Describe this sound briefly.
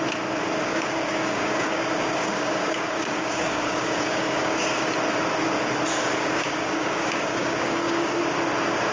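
Winton RD5 CNC coax cable bender working through a rotary-wipe bending cycle on semi-rigid coax: a steady machine hum, with several short hisses of compressed air from its pneumatic cylinders and scattered light clicks as the carriage feeds and the tooling moves.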